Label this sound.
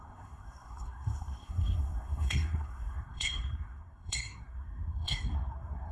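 hammer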